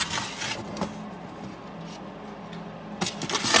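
Light taps and scrapes of a hand moving a black plastic hide inside a plastic tub, with a few clicks near the start and a cluster near the end, over a low steady hum.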